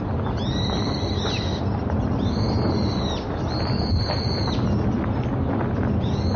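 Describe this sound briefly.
A bird calling over and over.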